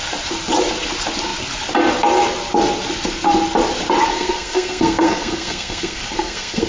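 Wooden spatula stirring and knocking against a nonstick pan while chopped onions, green chillies and curry leaves fry in coconut oil. A soft sizzle runs under irregular scraping taps, and the loudest knocks come about two seconds in.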